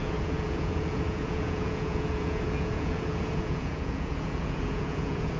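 Steady rumble of a bus driving through a road tunnel, heard from inside the cabin, with a thin steady hum that stops about four seconds in.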